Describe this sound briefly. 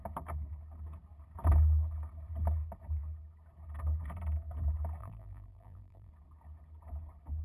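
Lightning sailing dinghy under way: water splashing and slapping along the hull, over a low, gusty rumble of wind on the microphone. Irregular knocks come throughout.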